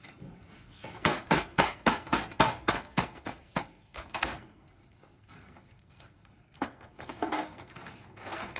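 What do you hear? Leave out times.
A cleaver knocks and scrapes the baked salt crust off a salt-grilled moray eel in a stainless-steel tray, with crust crumbs rattling on the metal.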